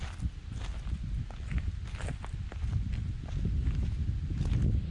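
Footsteps crunching through dry fallen leaves, irregular steps a few times a second over a low rumble.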